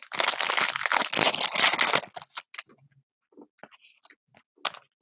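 A trading card pack's wrapper being torn open and crinkled for about two seconds, then a few light clicks and ticks as the cards are handled.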